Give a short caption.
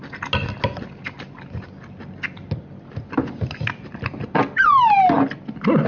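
Close-miked eating: slurping and chewing soto ayam noodles and broth, with a plastic spoon clicking against a small bowl, in scattered bursts.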